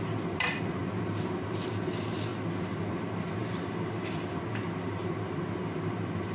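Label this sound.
frying pan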